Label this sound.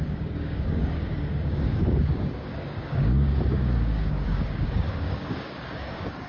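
pickup truck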